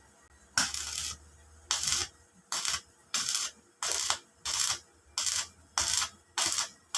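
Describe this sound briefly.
Stick arc welding on a sheet-steel stove frame.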